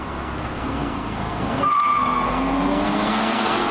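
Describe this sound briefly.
Cars driving past on a city street, their engines revving as they pull away.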